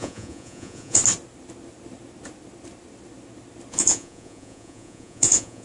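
Computer mouse button clicked three times, a second or more apart, each click a quick press-and-release pair, over a faint steady hum.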